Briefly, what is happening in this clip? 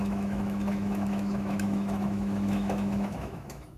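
Midea front-loading washing machine in its wash tumble: the drum motor starts with a steady hum while the wet clothes slosh and splash in the turning drum.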